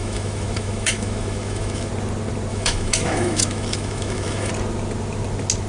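Scattered sharp metallic clicks and taps, about six of them spread out, as a small hand tool and steel parts of an Emotator antenna rotator's gear train knock together during disassembly. A steady low hum runs underneath.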